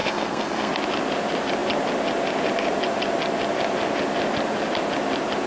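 A metal flour sieve is being shaken and tapped to sift buckwheat flour, giving a run of light ticks at about four a second, a few of them sharper, over a steady hiss.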